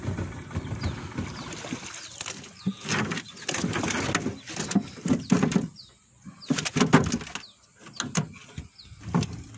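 Irregular knocks, thumps and splashing as a large tapah catfish (wallago) is hauled from the water into a small boat and lands on its floor and against the hull.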